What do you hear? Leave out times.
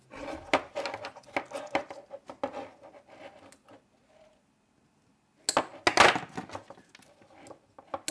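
Handling noise from a small carbon-fibre quadcopter frame being turned over in the hands: clusters of light clicks, knocks and rattles of its parts and wires.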